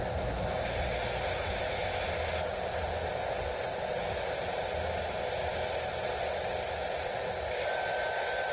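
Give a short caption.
Radio receiver hissing static with no station.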